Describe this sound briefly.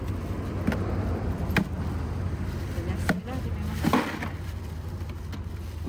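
A vehicle's steady low engine and road rumble, with a few sharp, irregular knocks and clicks over it.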